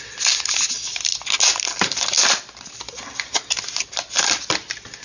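Plastic wrapper of a 2018 Topps Allen & Ginter baseball card pack being torn open and crinkled by hand. There are three loud rips in the first two and a half seconds, then softer crinkling.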